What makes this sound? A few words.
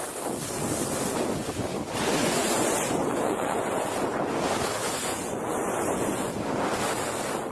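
skiing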